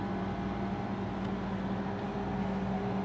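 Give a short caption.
Electric motor-driven honey extractor running.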